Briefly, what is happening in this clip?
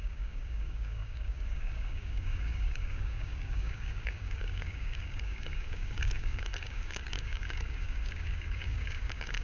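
Jeep driving on an off-road trail: a steady low rumble of engine and drivetrain, with wind on the microphone and scattered sharp ticks.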